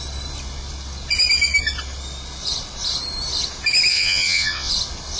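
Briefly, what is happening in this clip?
Bald eagles calling at the nest: a near-fledging eaglet and its parent give series of high, rapid, chittering piping notes, in several loud bursts with steadier repeated chirps between.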